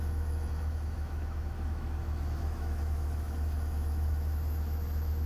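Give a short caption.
Inside the cab of a 2004 Blue Bird 3800 school bus at cruising speed: its International DT466E straight-six turbo diesel runs steadily under a deep, continuous drone, mixed with road noise.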